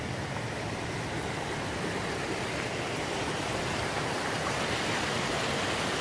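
Mountain creek rushing over rock cascades: a steady, loud rush of water that grows slightly louder.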